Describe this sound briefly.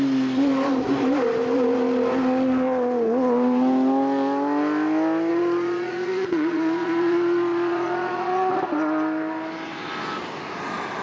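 Race car engines at full throttle, the pitch climbing through each gear with quick upshifts that drop it back, car after car. The cars include a Porsche 991.1 Cup with its flat-six and an Osella Honda sports prototype.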